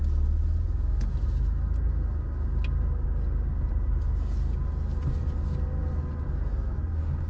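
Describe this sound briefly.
4x4 vehicle driving slowly over a soft sand track, heard from inside the cabin: a steady low engine-and-tyre rumble with scattered knocks and rattles from bumps.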